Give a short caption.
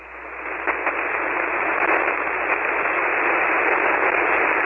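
Hiss of band noise from a ham radio receiver on single sideband, with no station transmitting.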